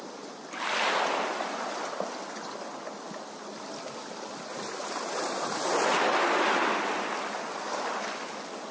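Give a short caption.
Small waves splashing onto a shore.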